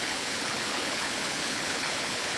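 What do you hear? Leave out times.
Steady, even rushing noise, like a constant hiss, with no distinct events.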